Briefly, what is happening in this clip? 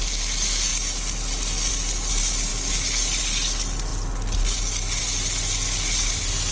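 Marinated porterhouse steak sizzling steadily in a hot non-stick frying pan as it is turned with tongs.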